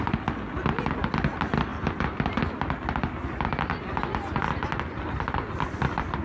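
Aerial fireworks display going off: a fast, unbroken stream of sharp bangs, pops and crackles, many a second.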